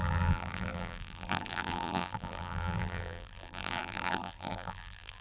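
A person slurping noodles noisily in three bursts, with two short, low grunts of eating in between.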